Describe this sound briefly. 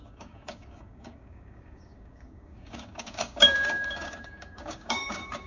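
Toy piano played by a baby: scattered light taps and knocks on the keys and floor.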